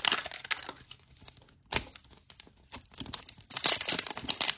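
Plastic wrapping crinkling and tearing as a toy surprise capsule and its small bags are opened by hand, with a single sharp click about two seconds in.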